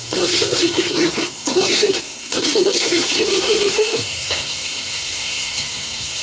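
Garlic and ginger paste sizzling in hot oil in a metal pan, stirred and scraped with a perforated metal slotted spoon. The stirring stops about four and a half seconds in, leaving a steady sizzle.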